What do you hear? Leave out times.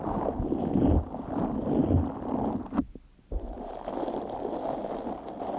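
Green slime squished and pressed with a small round bristle brush, giving wet, sticky squelching sounds.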